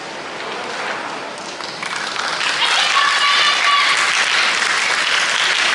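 Audience applauding, swelling louder about two seconds in.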